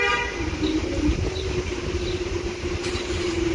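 Train horn sounding a short blast in two notes together, the second of a pair of toots, cutting off under half a second in. A steady hum carries on afterwards.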